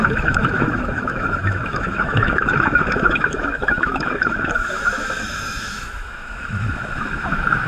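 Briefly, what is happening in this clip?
Scuba regulator breathing heard underwater through a camera housing.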